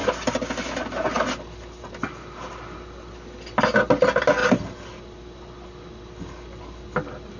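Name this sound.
cardboard box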